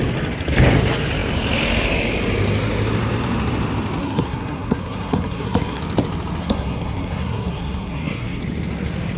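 A pickup truck drives past close by about half a second in, its engine and tyre noise swelling and then fading as it moves off down the road over a steady low engine hum. In the middle comes a run of six sharp ticks, about two a second.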